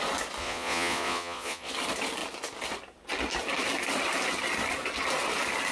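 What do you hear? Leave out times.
Red plastic courier bag being pulled and torn open, a dense run of crinkling and crackling.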